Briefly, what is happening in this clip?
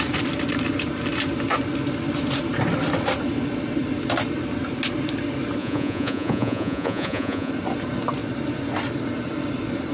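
Mackerel fillets simmering in broth in a frying pan, the liquid bubbling steadily, with light utensil clicks and water poured in from a measuring spoon.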